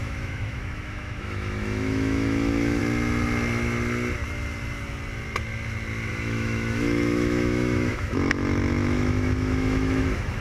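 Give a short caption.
Onboard sound of a KTM 690 SMC's single-cylinder engine while riding, under steady wind noise on the microphone.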